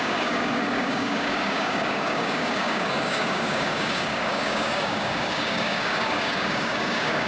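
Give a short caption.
Airbus A380's four Engine Alliance GP7200 turbofans at takeoff thrust during the takeoff roll: a loud, steady rush of jet noise.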